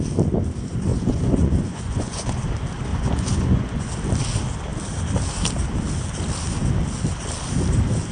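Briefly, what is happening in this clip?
Footsteps walking through grass.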